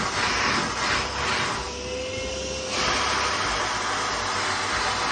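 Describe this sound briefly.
Small shop vac running, its narrow floor nozzle drawn over damp carpet tiles to suck out leftover shampoo suds.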